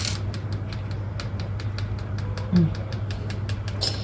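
Light, quick tapping, several faint taps a second, as fingers tap a small paper packet of icing sugar to shake the sugar out over freshly baked chocolate lava cakes in foil cups, over a low steady hum.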